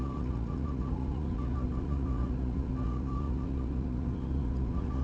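Morse code beacon from the weather balloon payload's 70 cm transmitter, received on a radio: a single high beep keyed on and off in dots and dashes. Under it runs a steady low hum.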